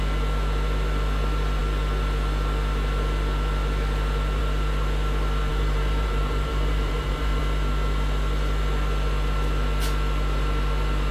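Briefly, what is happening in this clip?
Steady low hum with a hiss over it, unchanging throughout.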